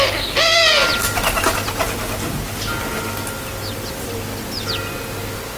Corniglia, hostel - thin air
crisp morning ambience over the Corniglia village. church bells have almost all the air molecules for themselves. flocks of pigeons racing over the building. bird calls loop and swirl. first delivery truck departs.
La Spezia, Italy, 6 September, ~07:00